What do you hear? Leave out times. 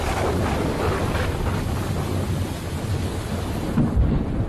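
Thunderstorm with rain: a continuous low thunder rumble over the hiss of rain.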